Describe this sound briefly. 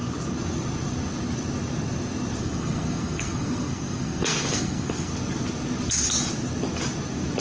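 Close-up eating sounds: chewing and mouth sounds with a few sharp clicks.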